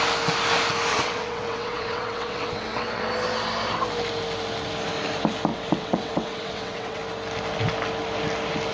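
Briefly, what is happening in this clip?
Cylinder vacuum cleaner running with a steady motor whine while its hose sucks crunchy debris off a rug.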